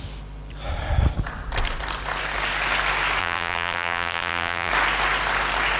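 Audience applause, building about two seconds in and then continuing steadily, with a few low thumps just before it begins.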